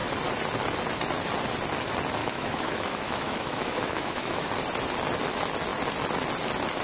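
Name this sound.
rain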